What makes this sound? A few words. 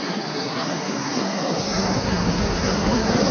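ocean waves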